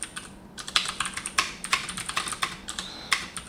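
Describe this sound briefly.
Typing on a computer keyboard.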